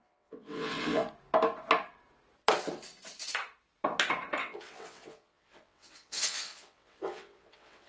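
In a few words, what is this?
barrel hoop hammering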